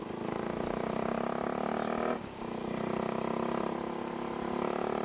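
Sport motorcycle engine running at speed on the open road, heard from a helmet-mounted camera, with a short dip in the engine note about two seconds in before it picks up again.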